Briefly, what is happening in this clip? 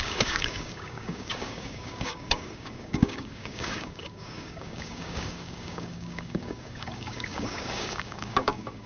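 Scattered knocks and clatter of a plastic measuring board and gear being handled in a fishing kayak, with light water sounds as a lake trout is lifted from the landing net onto the board.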